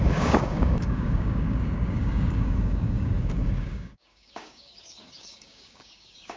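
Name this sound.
outdoor ambience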